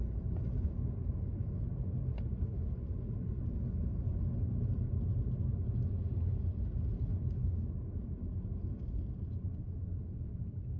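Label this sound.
car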